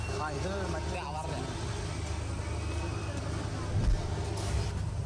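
Chatter of a crowd over a steady low rumble, with a single loud knock about four seconds in.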